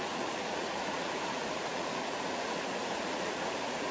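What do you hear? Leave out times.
Shallow river water rushing steadily over rocks.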